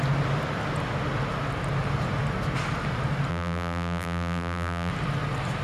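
A steady low hum of background noise, with a few faint soft ticks as a cat chews and licks wet cat food.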